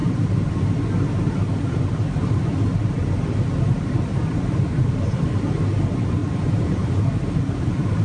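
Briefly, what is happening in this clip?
Steady low background hum, a constant rumble without any tune, as picked up by a phone's microphone.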